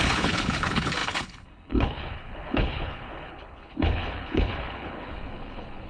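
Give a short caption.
Smith & Wesson M&P pistol firing 9mm Hornady Critical Duty rounds from inside a car through its windscreen and tempered side glass.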